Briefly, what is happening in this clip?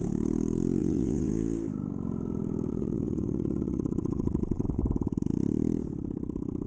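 2007 Honda Ruckus's 49 cc four-stroke single-cylinder engine, its exhaust broken, revved hard in repeated throttle blips while riding.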